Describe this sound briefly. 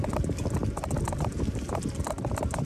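Wind rumbling on the microphone of a moving e-bike.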